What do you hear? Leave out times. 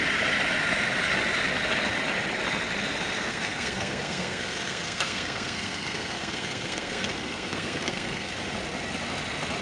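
Motorized Trackmaster toy trains whirring and rattling along plastic track.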